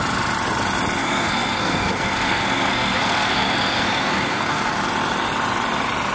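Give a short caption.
Steady engine-like running noise that holds level throughout, with a faint murmur of voices.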